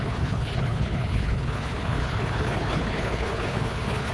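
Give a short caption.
Busy street traffic: motor scooters and cars passing close by in a steady stream.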